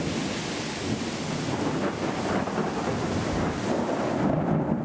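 Heavy wind-driven rain in a thunderstorm: a loud, steady rush with a deep rumbling low end. The hiss eases briefly near the end.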